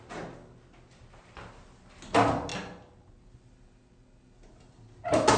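Otis Series 5 elevator's sliding doors banging: two loud knocks about three seconds apart, each lasting about half a second, with fainter knocks before them.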